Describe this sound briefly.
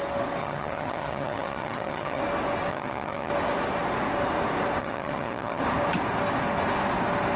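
DB Class 103 electric locomotive hauling coaches towards the listener, growing steadily louder.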